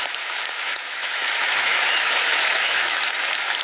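Large stadium crowd applauding: a steady, dense wash of clapping that grows a little louder after the first second or so.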